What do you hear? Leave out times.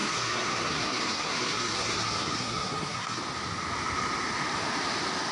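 Ocean surf breaking and washing up a sandy beach.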